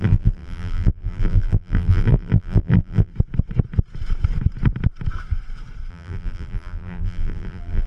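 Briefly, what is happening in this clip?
Mountain bike rattling and clattering down rocky, leaf-covered singletrack, heard from on the bike: quick irregular runs of sharp knocks from the bumps over a steady low rumble.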